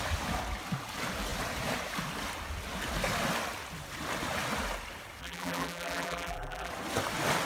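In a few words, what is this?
lake waves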